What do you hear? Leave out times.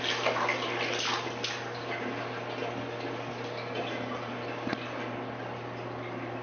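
Water sloshing and splashing in a bathtub full of standing water as a plastic drain-cleaning strip is pumped up and down in the clogged drain, with a steady low hum underneath.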